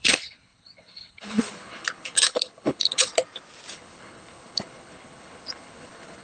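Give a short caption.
Brocock Bantam Sniper HR regulated .22 pre-charged air rifle firing through its shroud.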